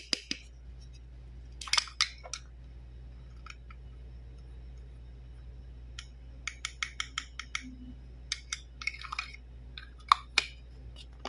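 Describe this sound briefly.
Small plastic toy medicine bottle and its stopper being handled: sharp clicks and taps come in quick clusters of a few at a time, with short pauses between, as the stopper is worked in and out of the neck.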